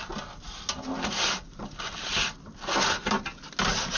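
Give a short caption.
Metal pizza turning peel scraping and clinking against the floor of a charcoal/wood-fired pizza oven as a pizza is slid onto it and turned, in many irregular scrapes and knocks.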